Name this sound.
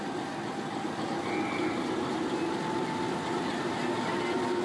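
diesel locomotive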